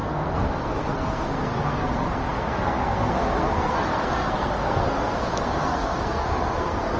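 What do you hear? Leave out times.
City street traffic noise: a steady wash of passing cars.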